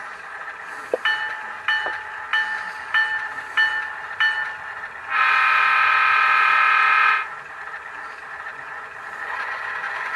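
Model diesel locomotive's Tsunami sound decoder playing through the model's small speaker: a steady diesel idle, six evenly spaced bell rings starting about half a second in, then one horn blast of about two seconds midway.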